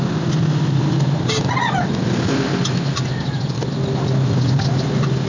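A brief bird call about one and a half seconds in, over a steady low hum, with a few light clicks later on.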